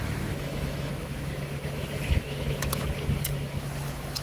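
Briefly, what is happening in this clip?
A steady low engine hum.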